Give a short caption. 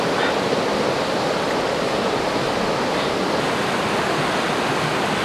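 Rushing river rapids: a steady wash of fast-flowing water, with a few faint scattered clicks.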